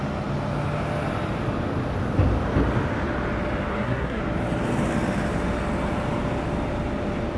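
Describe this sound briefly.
Shipyard work noise: a steady machinery hum carrying a constant pitched tone.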